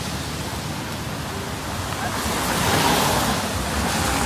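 Steady rushing noise that swells louder about three seconds in, then eases again.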